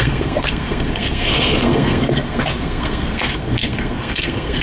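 Chewing of fried taquitos topped with guacamole: scattered crunches and mouth clicks, the sharpest two a little past the middle.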